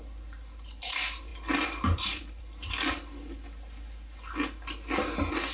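A crunchy pretzel bitten with one sharp crack about a second in, then chewed with quieter crunches.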